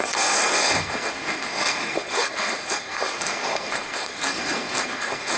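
Shimano Calcutta Conquest DC 200 baitcasting reel being handled: one sharp click shortly after the start, then a run of faint, irregular ticks as line is reeled in.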